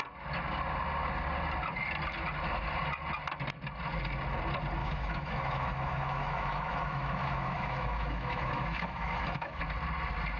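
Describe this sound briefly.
Riding lawn mower's engine running steadily and loud while the mower drives.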